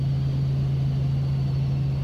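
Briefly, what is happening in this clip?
Helicopter in cruising flight heard from inside the cabin: a loud, steady drone with a strong low hum and a thin high whine above it.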